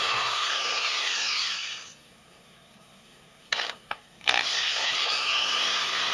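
Corded electric drill running a countersink bit into a wooden board, its motor whine sweeping up and down in pitch. It stops about one and a half seconds in, gives three short bursts, then runs steadily again.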